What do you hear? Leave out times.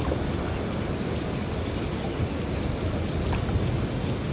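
Steady outdoor rumble of wind on the microphone and water, with scattered faint clicks.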